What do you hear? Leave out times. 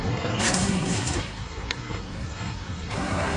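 Steady low rumble of background noise.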